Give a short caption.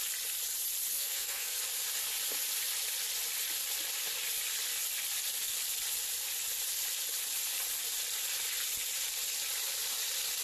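Pieces of snakehead fish sizzling as they fry in hot oil in a steel wok, with the steel spatula clicking and scraping against the pan as they are turned.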